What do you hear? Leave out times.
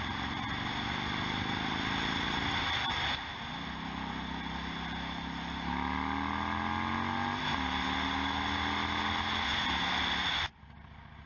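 2008 Harley-Davidson Nightster 1200's air-cooled V-twin running through a Vance & Hines Blackout 2-into-1 exhaust while riding. The revs climb and drop off sharply several times.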